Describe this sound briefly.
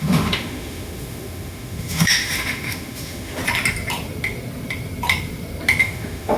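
Dishes and kitchen utensils clinking and knocking as they are handled, in scattered strikes.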